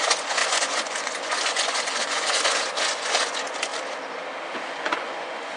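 Rustling and scraping from hands working close to the microphone, dense at first and thinning out after about four seconds, with a couple of light clicks near the end.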